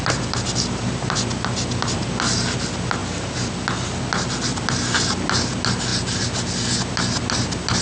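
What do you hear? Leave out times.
Chalk writing on a chalkboard: an irregular run of faint taps and short scratches as an equation is written out stroke by stroke.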